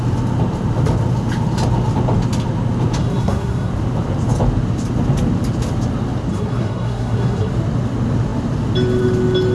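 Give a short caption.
Running noise inside a moving Shinkansen passenger car: a steady low hum and rumble from the train on the track.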